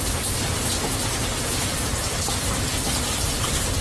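Steady rain falling, an even hiss in the background.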